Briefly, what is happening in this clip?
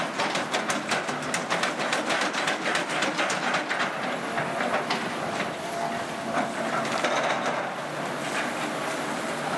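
Crawler excavators working through wood and rubble debris.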